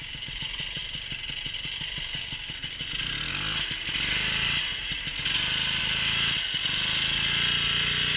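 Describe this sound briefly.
Old snowmobile engine running while under way, heard from the rider's seat.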